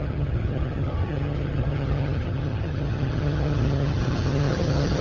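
Steady rush of river water with low wind rumble on the microphone.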